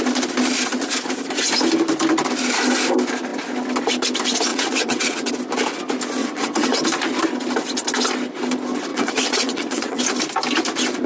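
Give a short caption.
Quick, irregular clicks, taps and rustles of hands and tools at work, over a faint steady hum.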